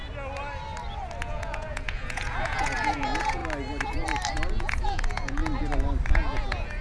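Several indistinct voices calling out across a youth soccer field, overlapping, with scattered short clicks and a steady low rumble beneath.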